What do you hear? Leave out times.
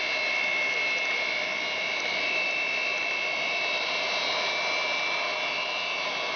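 Antonov An-225 Mriya's Progress D-18T turbofan engines running on the ground.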